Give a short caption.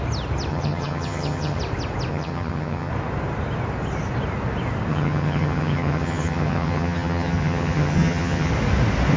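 Freight train approaching.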